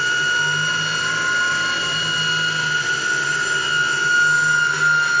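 Honda D15B7 1.5-litre engine running on an Edelbrock Thunder series four-barrel downdraft carburetor, a steady high whine over an uneven low hum, growing a little louder in the second half.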